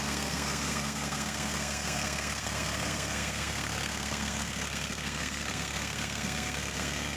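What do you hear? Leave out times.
Tractor's diesel engine running at a steady speed, driving a belt-and-pulley generator, one constant drone.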